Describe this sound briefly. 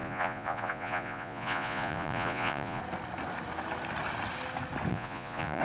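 Tracked hydraulic excavator's diesel engine running under load, with its steel bucket scraping across a rocky slope and loose rock rattling down the bank in repeated rough surges as the slope is cut and dressed.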